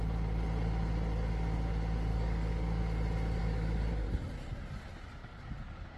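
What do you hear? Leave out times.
Diesel engines of a backhoe loader and farm tractors running.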